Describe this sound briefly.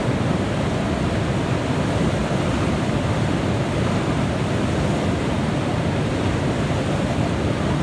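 Whitewater river rapids rushing steadily, a continuous wash of churning water that stays even throughout.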